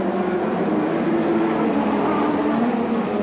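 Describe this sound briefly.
Several Lightning Sprint race cars' engines running together on a dirt speedway, their overlapping pitches rising and falling as the cars lap.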